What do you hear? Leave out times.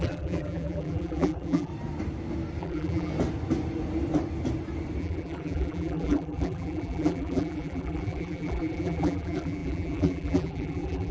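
A KAI Commuter electric multiple-unit train runs past close by, its wheels clacking repeatedly over the rail joints over a steady low hum.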